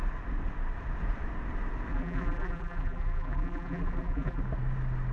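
Jaguar XF with a muffler-deleted exhaust cruising, heard from inside the cabin: steady engine and exhaust rumble over road noise, with a steady low hum coming in near the end.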